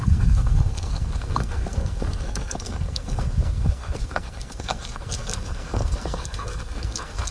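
Podenco canario hunting dogs scrambling and sniffing over loose rocks: scattered clicks and knocks of paws and shifting stones, over a low rumble that is heaviest in the first second.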